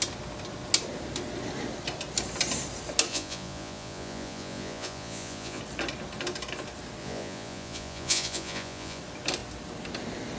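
Small tubing cutter being turned around a copper tube: irregular metallic clicks and short scraping sounds as the wheel cuts.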